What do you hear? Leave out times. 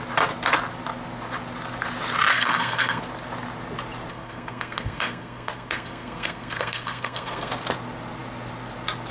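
Sheets of paper rustling and crackling in irregular bursts as a cat noses and paws at them.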